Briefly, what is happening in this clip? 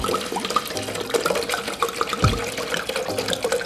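White Zinfandel wine poured steadily from a glass bottle into a pitcher: a continuous splashing pour with a faint steady tone, broken by a few brief low bumps.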